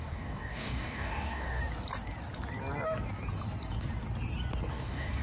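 Geese honking faintly, a few scattered calls with the clearest about three seconds in, over a low outdoor hiss. There are a couple of sharp clicks as well.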